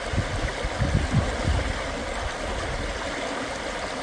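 Shallow river water running and rippling over stones, a steady rushing. A few low rumbles come in the first two seconds.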